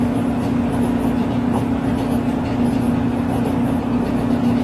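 Fountain pen with a fine steel nib (Pilot Kakuno) scratching faintly across sketch-pad paper in short strokes as words are written, over a steady low hum.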